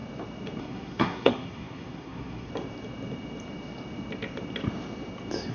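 Irregular light clicks and scrapes of a lock pick and tension wrench working the pins of an old cast iron Segal padlock during single pin picking, with two sharper clicks a little over a second in.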